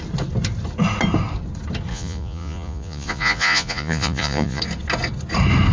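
Caliper bolt and washer being threaded by hand into a BMW E65 front brake caliper: scattered small metallic clicks and rattles. A louder rustle comes near the end.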